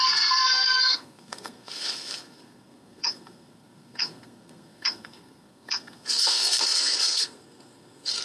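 LEGO Mindstorms NXT brick playing its short startup chime, followed by four short beeps about a second apart as its menu buttons are pressed. In the second half the MindCuber robot's NXT motors whir twice, about a second each, as the robot calibrates.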